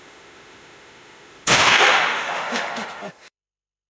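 A single shot from a CVA Hunter break-action rifle in .450 Bushmaster, fired about one and a half seconds in, its loud report echoing and dying away over about a second and a half. The sound then cuts off suddenly.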